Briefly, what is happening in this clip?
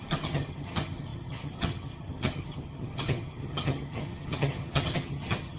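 Passenger coaches of a locomotive-hauled train rolling past, their wheels clicking over rail joints over a steady rumble. The clicks come faster and louder through the passage as the train gathers speed.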